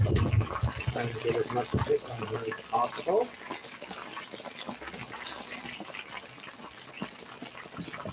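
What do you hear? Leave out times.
Battered chicken deep-frying in a large cast iron pan of hot oil.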